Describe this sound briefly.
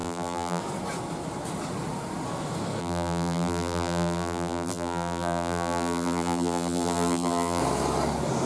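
Street traffic noise, steady and loud.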